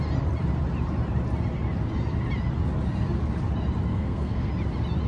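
Steady low rumble of wind and harbour noise. Faint short bird calls come through now and then.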